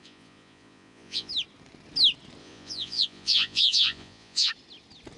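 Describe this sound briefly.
Eurasian tree sparrows chirping close by.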